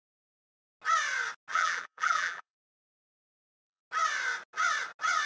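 Crow cawing: three caws in quick succession, a pause of about a second and a half, then three more, each caw falling in pitch.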